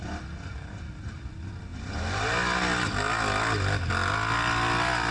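ATV engine revving hard under load, its pitch wavering up and down as the quad churns through a deep mud rut. It swells about one and a half seconds in and falls back near the end.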